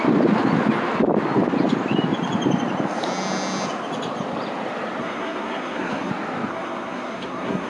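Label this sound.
traffic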